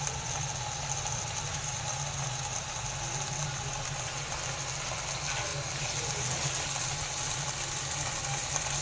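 Marinated chicken pieces sizzling faintly in a hot non-stick pan, over a steady low hum, with a light tick or two from the pieces being moved.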